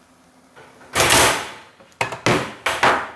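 Galvanized wire cage live trap tripped: its spring-loaded metal door snaps shut with one loud metallic clang about half a second in, then several smaller clanks and rattles as the cage and door settle.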